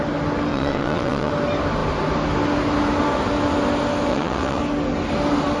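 Diesel engines of a Northern Class 170 Turbostar multiple unit running, a steady drone with a low hum that fades in and out.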